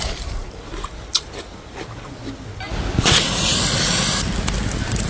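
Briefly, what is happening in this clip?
Birds chirping in quick repeated phrases in the background, with a few sharp metallic clacks from long steel shashlik skewers handled on a wooden stump.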